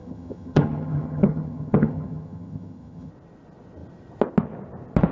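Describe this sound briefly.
Aerial firework shells bursting.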